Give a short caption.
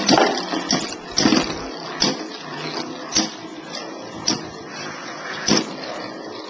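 Two Metal Fusion Beyblade tops, Lightning L-Drago 100HF and Rock Aries ED145B, clacking against each other as they spin in a plastic stadium.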